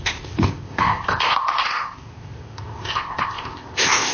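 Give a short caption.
Aerosol hair-spray cans being sprayed in hissing bursts.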